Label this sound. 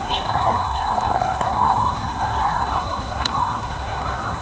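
bird flock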